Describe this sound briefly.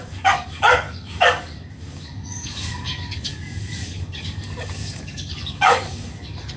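A dog's short yelps.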